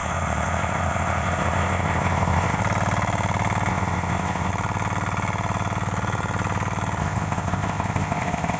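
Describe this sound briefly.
KisanKraft 9 HP single-cylinder diesel power weeder running steadily under load while ploughing, with a fast, even diesel knock.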